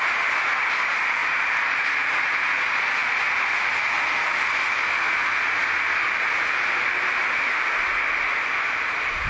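Steady loud hiss of a heavily amplified recording with no voice in it. A few low rumbling thumps come near the end.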